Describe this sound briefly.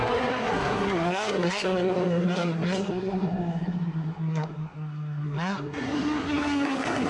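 Racing car engines at high revs on a circuit, the pitch climbing and dropping through gear changes.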